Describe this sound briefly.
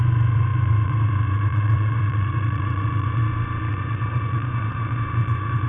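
Cruiser motorcycle engine running at road speed, heard from onboard the bike as a steady low-pitched running.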